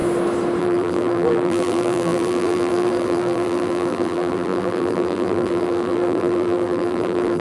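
415-series electric train standing at the platform just after stopping, doors open, with a steady hum from the train.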